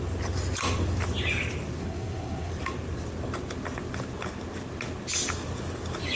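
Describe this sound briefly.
Aluminum receiver tube and steel trigger group of a homemade Gevarm-based pistol mock-up being handled and taken apart: a few sharp metal clicks.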